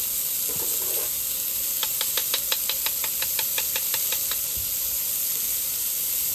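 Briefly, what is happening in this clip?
Sliced sausages sizzling in a frying pan on a portable gas stove, with the scattered clicks of a plastic spatula stirring them against the pan.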